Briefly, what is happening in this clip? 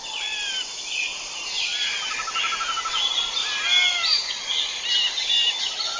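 Many birds chirping and calling over one another.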